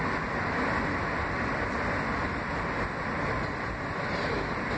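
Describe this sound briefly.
R160B subway car (Kawasaki-built, Siemens propulsion) running along the track, heard from inside the car: a steady rumble of wheels on rails.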